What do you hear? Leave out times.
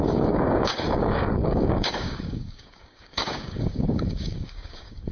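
Five sharp gunshot cracks at uneven intervals, over steady crunching and rustling of footsteps on gravel.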